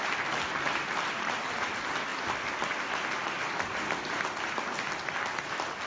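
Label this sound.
audience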